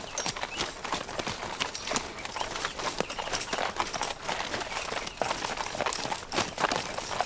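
Horse hooves clopping: a dense, irregular run of hoof strikes.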